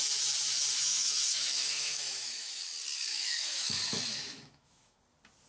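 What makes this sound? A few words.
angle grinder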